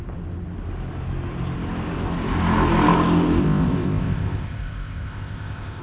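A car passing by on the street, its engine and tyres growing louder to a peak in the middle and then fading away.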